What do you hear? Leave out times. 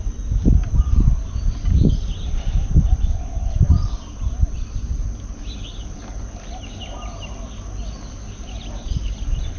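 Small birds chirping and calling around a backyard feeding table, many short calls overlapping throughout.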